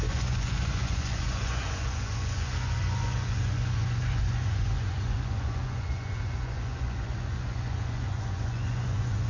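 Volkswagen Golf Mk3 (A3) engine idling steadily through a modified exhaust of 2.5-inch stainless piping, a Magnaflow muffler and dual stainless tips, with a steady low note.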